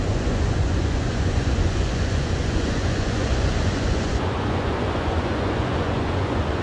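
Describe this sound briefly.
Rushing river water, likely rapids, as a steady hiss of water noise that changes character abruptly several times.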